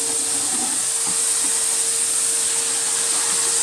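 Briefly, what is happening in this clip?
Shop vacuum running steadily with a constant hum and hiss as its hose sucks up dead German roaches and droppings from cabinet shelves. There are a few sharp clicks and rattles as bits of debris are pulled into the hose.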